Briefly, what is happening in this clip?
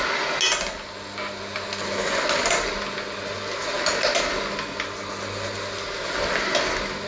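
Electric hand mixer running steadily as it works a thick dough in a stainless steel bowl.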